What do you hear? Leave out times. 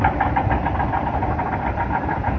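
A vehicle engine idling steadily, with a fast, even pulsing rumble.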